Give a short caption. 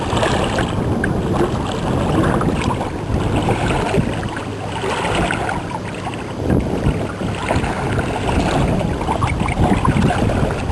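Water rushing and splashing along the hull of a sailing kayak, mixed with wind buffeting the microphone, rising and falling in surges.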